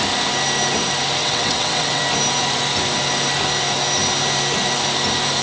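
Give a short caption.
RepRapPro Huxley 3D printer running mid-print: the steady whirr and hum of its stepper motors as the hot end lays down plastic.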